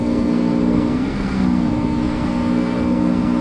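1996 Mercury 175 EFI V6 two-stroke outboard running under way, its note dipping slightly about half a second in and then holding. The owner says that on the water it goes in and out as if being revved, and suspects a bad voltage regulator/rectifier, the stator or the trigger.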